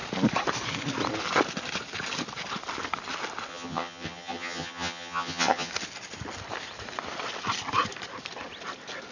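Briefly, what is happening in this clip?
Two canines play-fighting on dirt: irregular scuffling and pattering of paws, with short growls and yips now and then.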